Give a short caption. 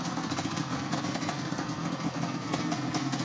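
Sport quad (ATV) engine idling steadily.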